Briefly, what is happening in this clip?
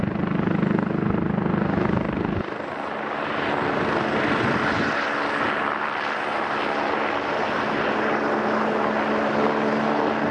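Eurocopter EC145 air-ambulance helicopter running on the helipad, turbines whining and main rotor turning with a steady low hum.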